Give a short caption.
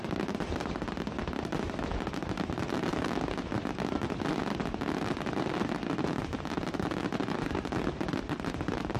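Aerial fireworks display.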